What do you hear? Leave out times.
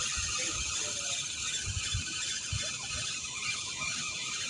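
Spinning reel cranked steadily to wind in the line, its gears giving a continuous fine whirring and clicking.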